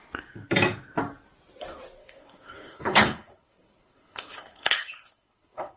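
Battery compartment cover of a Bosch GPL 5 G laser being unclipped and handled on a hard worktop: a series of sharp plastic clicks and knocks.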